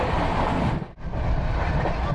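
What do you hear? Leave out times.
Express train running at speed, heard from an open coach door: wind and wheel-on-rail roar, with another train's coaches rushing past close on the next track.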